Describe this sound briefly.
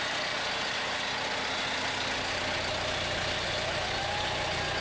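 Diesel engine of a John Deere 5125ML tractor idling steadily, its low note shifting slightly a couple of times.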